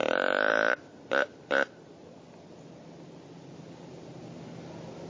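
Whitetail deer grunt call blown close by: one long grunt about a second long, then two short grunts in quick succession.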